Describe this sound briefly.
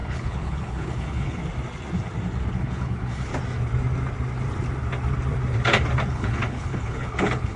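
Small boat's engine idling steadily.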